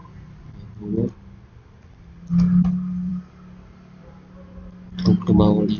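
Computer mouse clicking while lines are drawn in CAD software, with a short wordless hum from a man about halfway through and brief voice sounds near the end.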